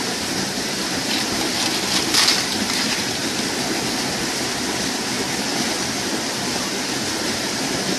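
Steady outdoor background hiss, with one short, sharp sound about two seconds in.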